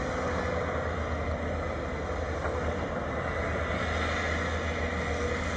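Caterpillar 325 LN long-reach excavator's diesel engine running steadily as the boom works, a constant low drone without breaks.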